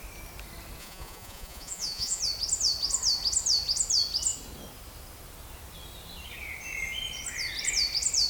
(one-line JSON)
{"title": "Quaix-en-Chartreuse, France - Quiet wood", "date": "2017-03-30 17:30:00", "description": "Very quiet ambiance in the woods, birds singing and a lot of soothing silence.", "latitude": "45.24", "longitude": "5.74", "altitude": "829", "timezone": "Europe/Paris"}